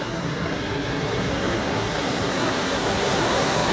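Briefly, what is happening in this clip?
Airflow rushing over the microphone of a camera mounted on the wing of a radio-controlled glider in flight, a loud, steady roar of wind noise with no clear engine note.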